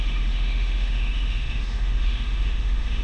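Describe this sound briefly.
Deutz DX 4.70 tractor's air-cooled four-cylinder diesel running steadily under load, heard from inside the cab while it pulls a slurry tanker that is spreading.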